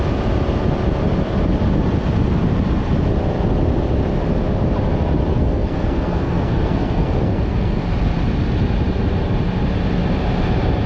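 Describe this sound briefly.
Yamaha MT-10 motorcycle's inline-four engine running under way, with heavy wind rush over the microphone.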